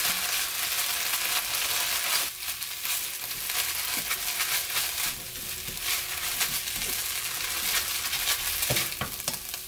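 Seasoned mulberry-leaf namul sizzling in a hot nonstick frying pan as a silicone spatula stirs and tosses it, with short scraping strokes against the pan over a steady sizzle.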